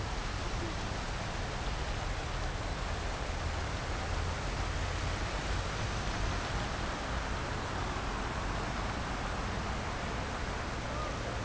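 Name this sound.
rushing noise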